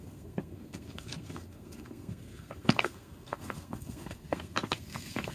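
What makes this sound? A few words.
plastic film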